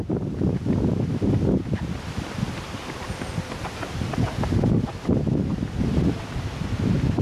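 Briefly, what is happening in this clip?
Wind buffeting the microphone: a loud, irregular low rumble that comes in gusts.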